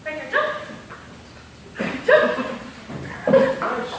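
A dog barking three short times, spaced irregularly over a few seconds.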